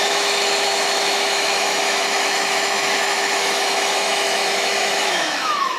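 Small handheld vacuum cleaner running steadily with a whining motor, sucking up leftover coffee grounds. About five and a half seconds in it is switched off and the whine falls away as the motor spins down.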